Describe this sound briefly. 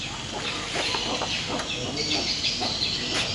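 Background chirping of birds in the open-air workshop ambience.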